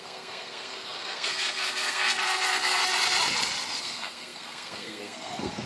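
Pro Boat Formula Fastech RC boat with a brushless motor and plastic Octura propeller running at speed across a pond: a whine and hiss of spray that builds about one and a half seconds in, is loudest for a couple of seconds, then fades as the boat moves away.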